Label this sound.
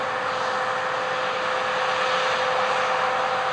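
combine harvester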